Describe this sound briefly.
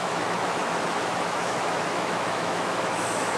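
Train at an underground station platform.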